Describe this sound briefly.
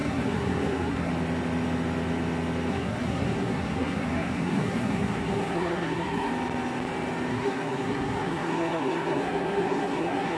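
Mazak Quick Turn Nexus 200-II CNC lathe running with its spindle turning at 1470 RPM: a steady mechanical hum holding several steady tones.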